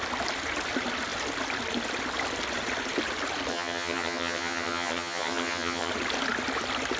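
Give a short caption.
Shallow creek water running and splashing over rocks and a small ledge, a steady babble.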